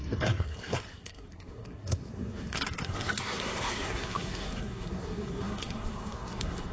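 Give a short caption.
Handling noise from a body-worn camera: scattered clicks and knocks of fishing gear, a bucket and footsteps on a rocky shore, over a steady low rumble of wind on the microphone.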